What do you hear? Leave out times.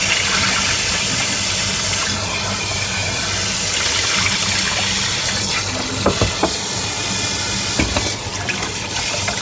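Kitchen tap running steadily into a stainless steel pot in the sink as blanched pork bones are rinsed under the stream by hand.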